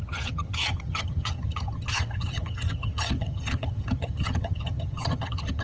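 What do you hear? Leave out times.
Siberian husky chewing a slice of watermelon, biting into the rind in crunchy bursts of quick bites with short pauses between.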